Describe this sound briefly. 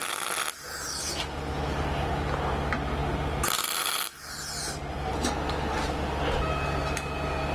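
Corded angle grinder with a sanding disc running against a steel tank, its motor whine dipping briefly as it bites under pressure.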